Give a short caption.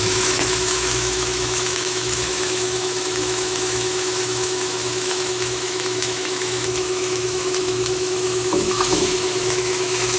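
Pieces of liver sizzling as they fry in a nonstick pan: a steady crackling hiss, with a faint hum underneath.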